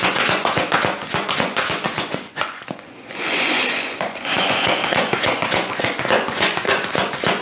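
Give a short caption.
A tarot deck being shuffled by hand, the cards clicking and flicking rapidly against each other.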